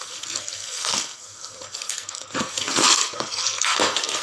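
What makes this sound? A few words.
plastic wrap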